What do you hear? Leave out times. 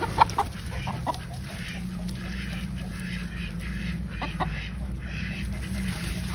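Chickens clucking.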